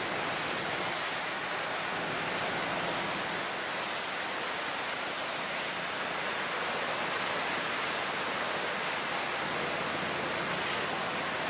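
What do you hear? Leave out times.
Liquid gushing out of a vacuum truck tank's rear discharge hose and splashing onto concrete and into a floor drain: a steady, loud rushing. A faint low hum runs underneath.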